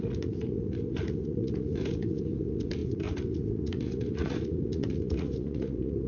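Light footsteps of a small creature walking, quick irregular taps about three a second, over a steady low rumble.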